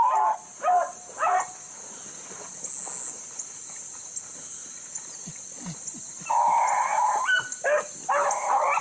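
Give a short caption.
Pack of bluetick coonhounds baying while running a rabbit, the sign that they are on the track.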